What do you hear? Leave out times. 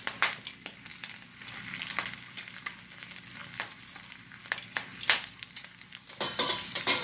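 Chunks of meat searing in hot oil in a cast-iron skillet: a steady sizzle with frequent irregular crackling pops.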